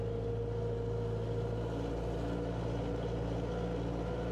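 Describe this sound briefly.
Arbos 3055 tractor engine running steadily at constant speed as the tractor drives across a tilled field.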